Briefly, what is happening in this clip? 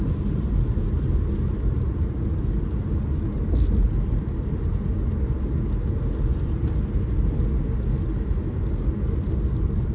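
Car driving: steady low rumble of engine and road noise, with a few light clicks.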